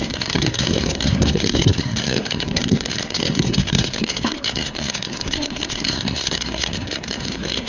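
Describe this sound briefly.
Steady rushing noise of a bicycle in motion on a tarmac lane: tyres on the road surface and wind over the microphone, with a few brief low knocks from bumps along the way.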